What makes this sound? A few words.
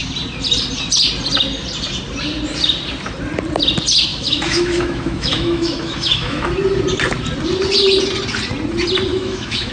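birds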